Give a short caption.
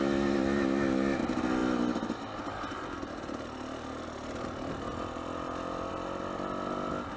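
Dirt bike engine revving up and down with the throttle as the bike rides a rough uphill trail.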